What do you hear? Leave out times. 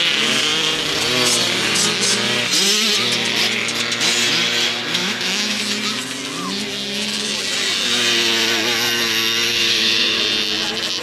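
Small two-stroke engines of 65 cc youth motocross bikes racing past, revving up and down with repeated rising sweeps in pitch as the riders accelerate out of the turns.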